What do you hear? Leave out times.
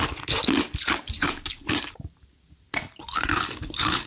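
Close-miked crunching and chewing of brittle honeycomb toffee in several dense bursts.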